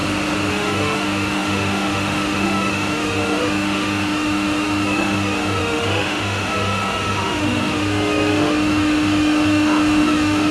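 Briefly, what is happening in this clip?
Isuzu FVZ water tanker truck's diesel engine running hard to drive its water pump while the roof water cannon throws a jet, a steady mechanical drone with a faint regular low throb.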